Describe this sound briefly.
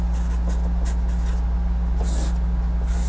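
Marker pen writing on large paper sheets taped to a wall: a quick, continuous run of short strokes, with a steady low hum underneath.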